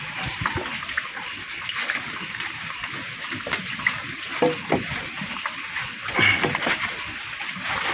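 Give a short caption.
Scuffs, rustles and a few short knocks from handling a python coiled around a man's leg as it is pulled loose, over a steady hiss.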